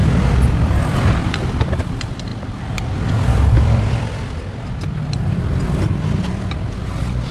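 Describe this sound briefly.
Sharp metallic clicks and taps of hand tools (screwdriver and wrench) working on an outboard motor's powerhead as it is unbolted. Under them runs a low rumble that swells and fades several times.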